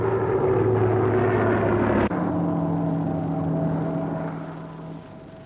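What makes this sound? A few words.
aircraft engine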